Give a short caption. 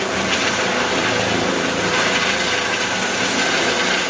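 Eurocopter EC135 trauma helicopter lifting off and climbing away: steady turbine whine and rotor noise, the whine holding several high tones over a rushing noise.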